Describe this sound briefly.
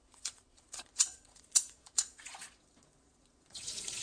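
Kitchen prep sounds in sequence. Kitchen scissors snip through shredded dried pollock in a run of short clicks, and a tap runs in several stretches.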